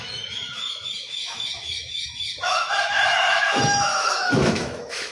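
A rooster crowing, ending in a long held note, followed near the end by a single sharp knock.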